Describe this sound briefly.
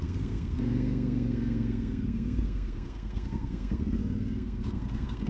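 Parallel-twin adventure motorcycle engine revving up and down repeatedly as the bike is ridden over rough ground, with short clatters and knocks mixed in.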